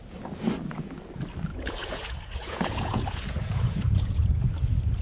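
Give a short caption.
Wind rumbling on the microphone, with water noise around a small fishing kayak and a few short knocks.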